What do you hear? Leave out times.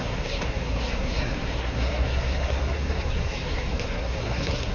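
Light clicks and rattles of an aluminium camera tripod being extended and set up by hand.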